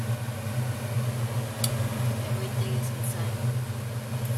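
Steady low hum from a kitchen appliance, with a few faint clicks.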